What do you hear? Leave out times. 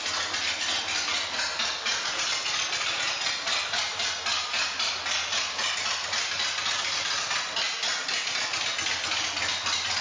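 Harley-Davidson Sportster 1200's air-cooled 1200 cc Evolution V-twin idling, with an even pulsing beat throughout.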